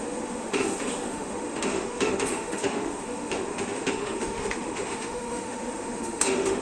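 Metal spoon stirring fusilli pasta in milk in a metal kadai, with irregular scrapes and clinks of the spoon against the pan.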